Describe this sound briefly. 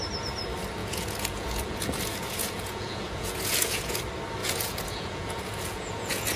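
Clear plastic packaging crinkling and rustling in irregular bursts as a circular saw blade is handled and unwrapped from its bag.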